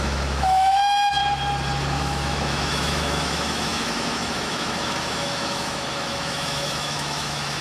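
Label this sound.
steam train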